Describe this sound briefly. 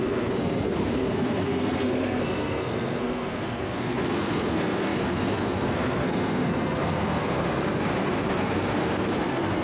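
Passenger train moving alongside a station platform: a steady rumble of wheels and running gear.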